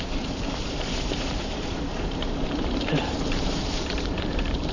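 Mountain bike tyres rolling over a wet, muddy gravel track with a steady crackle, over a low rumble of wind on the microphone. A sharp knock comes about three seconds in.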